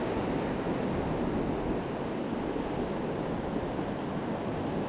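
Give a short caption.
Steady rush of a rocky mountain river's white-water riffles, water tumbling over boulders.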